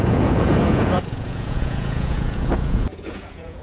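Wind buffeting the microphone over a motor scooter's engine while riding. It steps down in level about a second in, then cuts off about three seconds in to much quieter outdoor background.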